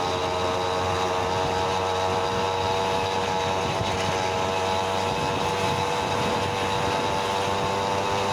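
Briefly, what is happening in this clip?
Small engine of a motorized tricycle running under way.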